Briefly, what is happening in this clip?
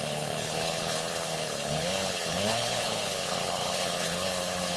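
Stihl MS 381 two-stroke chainsaw with a 36-inch welded bar ripping lengthwise along a log, its engine pitch wavering under load; the revs in the cut are too low, so the chain grabs a little.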